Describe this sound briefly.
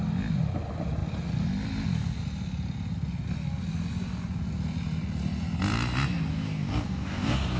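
Road traffic passing: cars and an SUV drive by one after another, their engines and tyres swelling and fading as each goes past.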